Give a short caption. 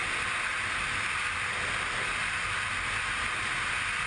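Steady wind and road rush on a motorcycle-mounted camera's microphone while riding at a constant speed.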